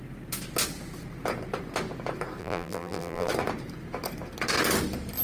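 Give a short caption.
Small steel bolts and lock shims clinking as they are taken off a cam gear and set down on a metal tabletop, with scattered light clicks.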